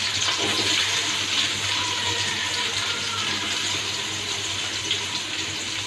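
Sliced onions frying in hot sunflower oil: a steady sizzling hiss that slowly quietens as they settle into the oil.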